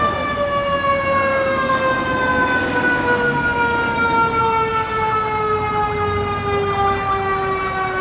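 An emergency vehicle's siren winding down: one long tone, rich in overtones, sliding slowly and steadily lower in pitch, over street noise.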